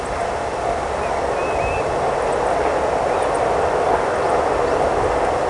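Four-car KiHa 40 series diesel railcar train approaching from a distance, a low hazy rumble growing steadily louder. A bird chirps about one and a half seconds in.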